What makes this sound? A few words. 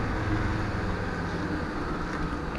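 car engine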